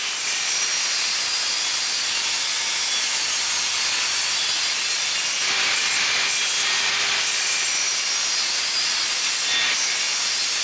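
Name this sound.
table saw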